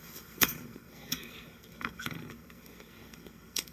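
A person chewing a mouthful of romaine lettuce salad, with a few short crisp clicks and crunches, the sharpest about half a second in.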